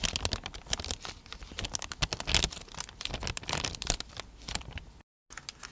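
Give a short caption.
Plastic poly shipping mailer crinkling and rustling under the fingers right at a microphone, with quick scratches and taps on the plastic.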